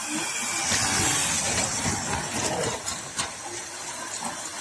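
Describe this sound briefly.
Toy train running on plastic floor track.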